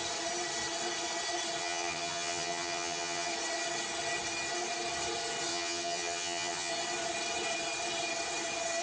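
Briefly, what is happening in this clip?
Sawmill blade cutting steadily through a large log, the machine running at an even, unchanging pitch.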